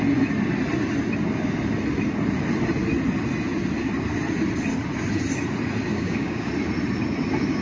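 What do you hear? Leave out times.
Double-stack intermodal container train rolling past.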